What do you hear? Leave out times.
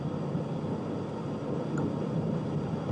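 Steady low background hum and hiss of the room with no change, as of an air conditioner or similar running.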